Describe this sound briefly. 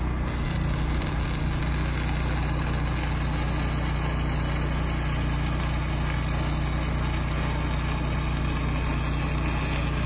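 Arc welding on steel pipe: the steady crackling hiss of the welding arc. An engine runs steadily underneath, and the crackle drops out briefly a few times as the arc is broken.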